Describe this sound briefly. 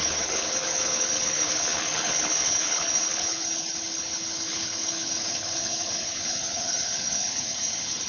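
Electric CopterX 450 RC helicopter in flight: the brushless motor and spinning rotor blades make a steady, high-pitched whine.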